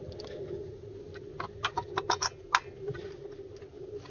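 Spark plug lead and its cap worked by hand on a GAZ-66 V8's spark plug: a quick run of small clicks and rattles from about one and a half seconds in. It is a test for a loose contact inside the plug cap.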